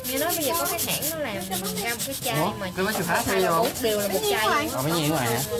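Hand nail file rasping over a dip-powder nail in quick, even back-and-forth strokes.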